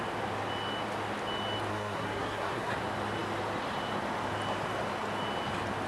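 Diesel engines of the departing car ferry Ferry Kyoto II giving a low, steady drone across the water under a steady rushing noise. A faint high-pitched beep sounds on and off.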